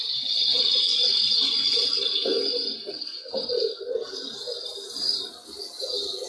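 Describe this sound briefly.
Onions and tomatoes sizzling in hot oil in an aluminium karahi, with a plastic slotted spatula stirring and scraping across the pan.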